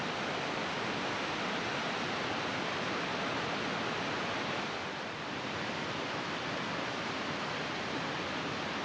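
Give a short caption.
Dam spillway release: a heavy flow of water pouring over the dam and crashing into the pool below, a loud steady rush of falling water.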